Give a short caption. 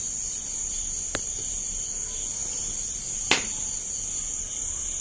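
Three faint, sharp clicks of plastic beads knocking together as they are strung onto clear nylon line, over a steady high-pitched hiss.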